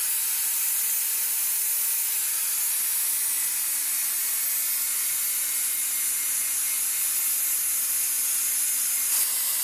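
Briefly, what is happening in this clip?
Handheld angle grinder running steadily, its disc grinding the steel edge of a two-handled bark knife. A loud high hiss rides over a steady motor hum.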